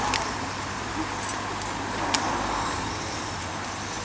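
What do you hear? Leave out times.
Steady distant rumble of a 15-inch-gauge miniature steam locomotive and its coaches running slowly in, with a low hum and a few faint clicks.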